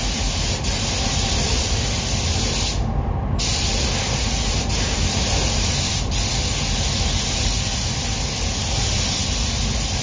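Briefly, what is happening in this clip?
Compressed-air paint spray gun hissing as it sprays blue base coat in a blend onto a car's door and rear quarter panel.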